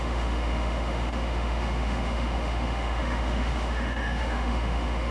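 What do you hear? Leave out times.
Room air conditioner running: a steady low hum with faint steady tones above it.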